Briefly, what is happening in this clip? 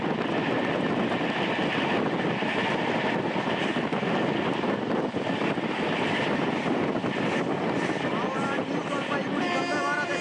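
Steady running noise of the Amrit Bharat Express at speed, heard from an open door.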